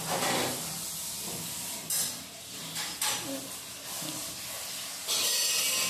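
Fingers tearing dosa and scraping against a steel plate: a few short rustling scrapes, the loudest and longest about five and a half seconds in.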